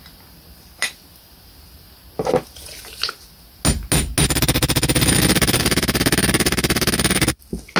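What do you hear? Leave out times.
Small metal clicks and scraping as a metal tool works in a threaded hole of a tinned cast iron juicer frame. After a silent stretch come a few sharp knocks.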